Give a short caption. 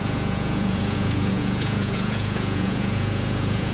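Riding lawn mower's engine running steadily.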